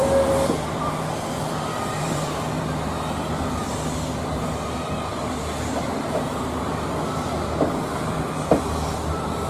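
Passenger train running, heard from one of its coaches: a steady rumble of wheels on rails. A steady high tone stops about half a second in, and there are two sharp clicks about seven and a half and eight and a half seconds in.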